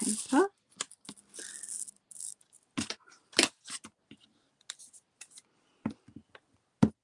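Cut-out paper collage shapes being lifted off a sheet of card and handled on a tabletop: scattered paper rustles and light taps, several loud short ones about three, three and a half and six and a half seconds in.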